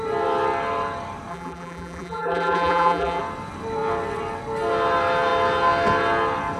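Diesel locomotive's air horn sounding the grade-crossing signal: two long blasts, a shorter one and a final long one, warning of the train at the road crossing.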